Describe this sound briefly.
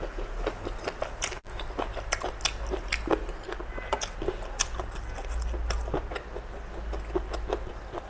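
Close-miked chewing and wet mouth clicks from someone eating spicy noodles with tofu.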